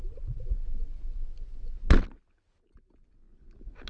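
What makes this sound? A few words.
speargun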